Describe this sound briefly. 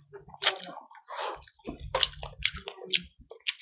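Close-miked eating sounds: chewing with wet mouth smacks and fingers squishing through rice and fried fish, heard as many short irregular clicks and smacks. A faint steady high whine sits underneath.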